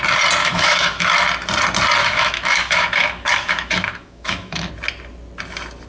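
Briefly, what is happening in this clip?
Raw cashews clattering into a glass bowl, the glass ringing under the rattle.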